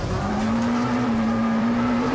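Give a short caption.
BMW 318 rally car's engine heard inside the cabin at stage pace, its revs climbing and dropping again and again through gear changes.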